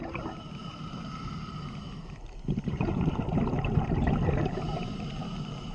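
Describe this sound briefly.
A scuba diver's regulator, heard underwater.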